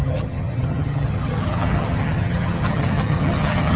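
Busy street noise: a low rumble that grows louder about halfway through, with people talking in the background.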